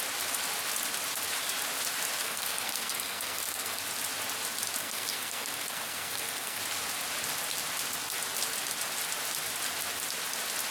Rain, sheet roof
Field recording of the rain outside my house under a sheet roof with a Zoom H4n Pro. I equalized cutting the low frequencies.
In the foreground is a water stream hitting a concrete sidewalk and the sheet roof, and in the background some birds singing occasionally.
12 seconds of silence escaped me at the end.
weather, rain, field-recording, ambience